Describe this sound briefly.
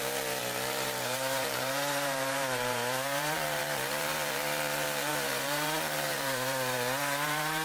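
Chainsaw revving up and down in repeated short blips.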